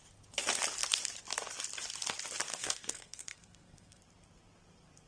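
Crinkling of a plastic mailer package being handled and turned over in the hands, from about half a second in until it stops about three and a half seconds in.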